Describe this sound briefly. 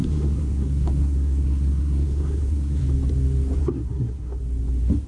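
Steady low motor hum and rumble with a few light clicks and knocks over it.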